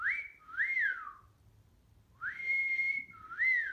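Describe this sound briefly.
Whistling: a string of clean whistled notes, short rising and falling glides, single or in pairs with pauses between.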